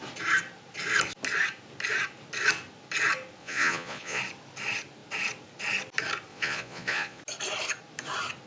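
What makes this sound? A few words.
file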